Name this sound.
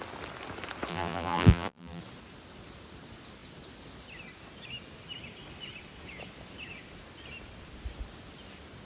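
patter and bird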